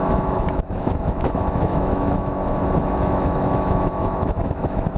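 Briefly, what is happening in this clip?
250-horsepower outboard motor running steadily at speed as the fishing boat planes across the lake, with wind buffeting the microphone and water rushing past the hull.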